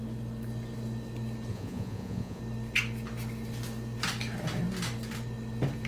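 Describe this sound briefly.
Soft handling sounds of a plastic wall-plug charger and its cord.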